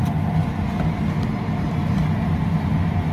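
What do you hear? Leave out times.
A steady low mechanical hum, even throughout, with a faint higher tone above it.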